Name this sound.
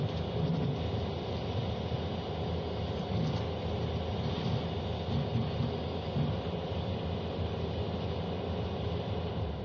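excavator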